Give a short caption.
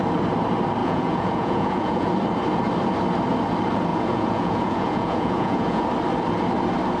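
Small manual metal lathe running steadily at low speed with the half nut engaged, its gears and lead screw driving the carriage while a threading tool cuts a coarse tapered thread in hot-rolled mild steel bar.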